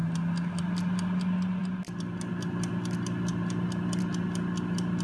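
Wonderchef air fryer running: its fan motor hums steadily while the wind-up mechanical timer ticks rapidly and evenly, counting down a freshly set cooking time. The hum drops out for an instant about two seconds in, then carries on.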